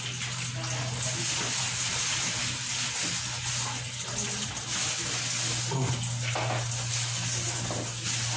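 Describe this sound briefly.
Damp rock salt heating in a pan on a gas stove.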